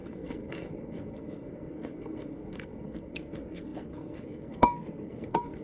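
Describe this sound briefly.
Metal fork clinking and scraping against a ceramic bowl while noodles are eaten.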